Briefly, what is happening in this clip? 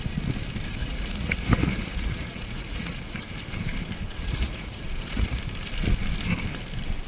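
Mountain bike rolling downhill on a rough road: a steady rumble of tyres and wind buffeting the microphone, with uneven bumps throughout.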